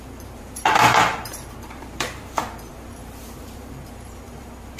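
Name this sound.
steel bowl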